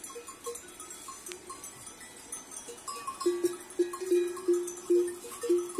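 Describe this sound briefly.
Metal bells on a grazing flock of sheep and goats clanking at irregular intervals as the animals move and feed.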